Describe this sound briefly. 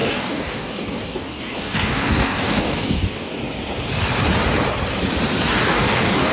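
Surf washing up a sandy beach, with wind buffeting the microphone.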